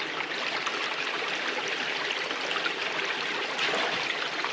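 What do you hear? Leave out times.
Shallow stream running over rocks and stones, a steady rush of water.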